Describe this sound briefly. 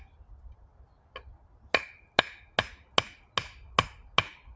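A tool striking wood: a few scattered knocks.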